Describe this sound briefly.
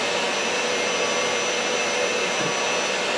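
Dust extractor running steadily, pulling air through a hose into a CNC router's brush dust shoe.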